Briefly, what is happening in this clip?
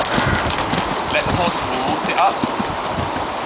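Horse hooves thudding irregularly on the soft surface of an outdoor riding arena.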